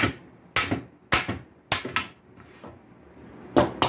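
Hammer blows knocking at the rusted hinge pin of a wooden painting easel to drive it out. Four sharp blows come about every half second with a lighter tap after the fourth, then a pause and two quick blows near the end.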